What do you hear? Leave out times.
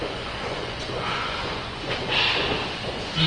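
People exercising in a gym: short bursts of breath and movement over a steady background of voices in the room.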